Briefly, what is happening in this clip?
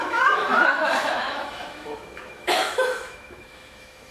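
Laughter.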